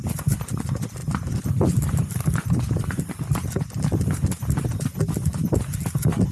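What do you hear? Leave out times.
Horse's hooves clip-clopping steadily on a paved road as it is ridden.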